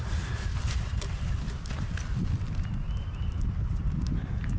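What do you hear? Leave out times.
Wind rumbling on the microphone, with a few scattered light clicks or footsteps.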